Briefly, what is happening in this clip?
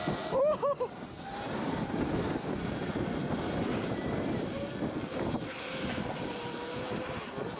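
Wind buffeting the microphone and road noise while riding a Sur-Ron electric dirt bike, with a faint whine that wavers in pitch.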